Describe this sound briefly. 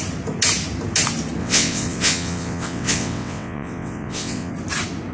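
Hand glass cutter working the edge of a glass sheet.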